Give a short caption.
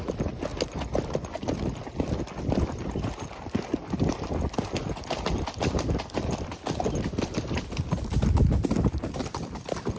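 Horses' hooves clip-clopping as they are ridden along the trail, a continuous run of hoofbeats from more than one horse.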